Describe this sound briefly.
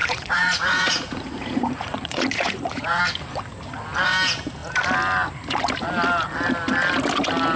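Domestic waterfowl calling over and over in short runs of pitched calls. A few sudden splashes come from catfish being handled in a bucket of water.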